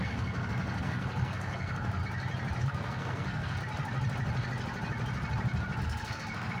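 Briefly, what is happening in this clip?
Changchai diesel engine running steadily on a test run after its governor was repaired, where the governor's balls had jammed and fallen out and kept it from taking fuel.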